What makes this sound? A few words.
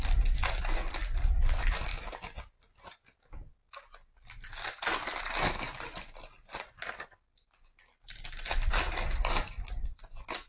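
card pack wrapper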